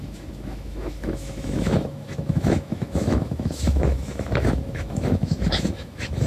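A small dog panting and moving about on packed snow, with irregular crunching steps in the snow.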